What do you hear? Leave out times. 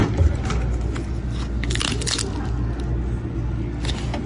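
Paper pull-tab tickets being handled and their perforated tabs ripped open.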